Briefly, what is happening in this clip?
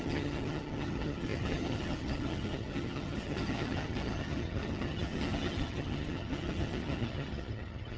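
Hanshin electric train running past close by over pointwork.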